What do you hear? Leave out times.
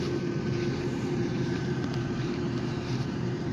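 Diesel farm tractor engines running with a steady drone.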